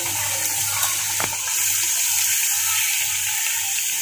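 Mathri dough discs deep-frying in hot oil in a kadhai, a steady sizzle with one light tap about one and a half seconds in.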